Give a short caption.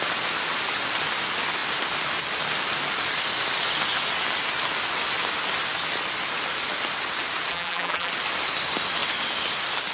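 Heavy rain falling steadily on open stone paving, an even, unbroken hiss.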